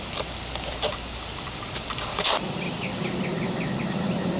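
Insects chirping in a quick, regular rhythm over a low steady hum, with a sharp click about halfway through.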